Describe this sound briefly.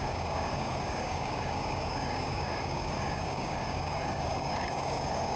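Evening pond ambience.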